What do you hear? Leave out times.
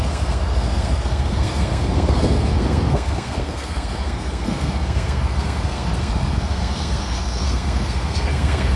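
Freight train passing close by.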